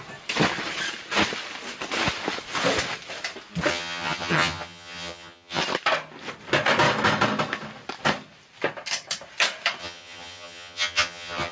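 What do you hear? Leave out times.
Caminus M sheet-metal wood stove being unpacked from its carry bag and set up: irregular clanks and knocks of the metal body and legs being handled, with rustling between.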